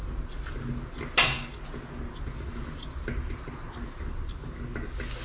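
Straight grooming shears snipping dog hair while rounding off a paw: irregular short, sharp snips, one louder about a second in.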